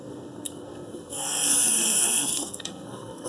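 Bathroom tap running into the sink for about a second and a half, hissing and splashing, with a shorter burst of the same sound about a second later.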